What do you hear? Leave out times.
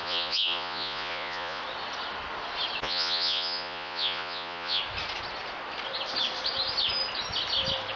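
Small songbirds calling.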